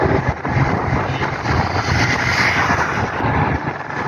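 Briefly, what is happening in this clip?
Road and wind noise of a moving vehicle at speed, a dense rumble that rises and falls unevenly.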